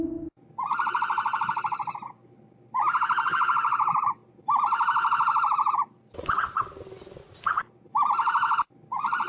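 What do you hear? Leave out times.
An animal calling.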